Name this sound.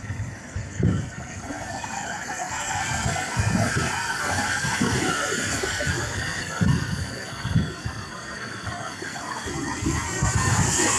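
ocean surf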